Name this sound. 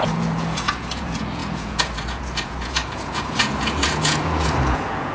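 tie rod end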